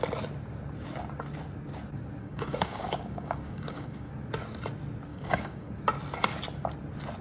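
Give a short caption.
A metal spoon stirring sliced palm heart salad in a stainless steel bowl, with irregular clinks of the spoon against the bowl.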